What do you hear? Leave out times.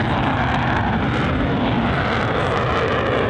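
Eurofighter Typhoon's twin Eurojet EJ200 turbofans at takeoff power with afterburners lit, as the jet runs down the runway and climbs away. A loud, continuous jet noise.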